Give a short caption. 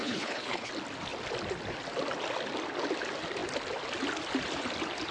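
Fast-flowing river water rushing past a wading angler close to the microphone.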